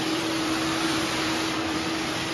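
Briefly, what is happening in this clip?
Wet vacuum with a squeegee floor tool running steadily as it sucks dirty cleaning solution off wet floor tiles.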